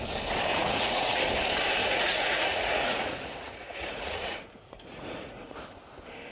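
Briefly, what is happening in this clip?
Skis scraping and hissing over packed snow through a series of turns.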